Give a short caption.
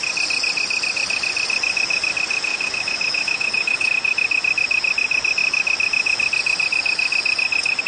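A continuous insect trill.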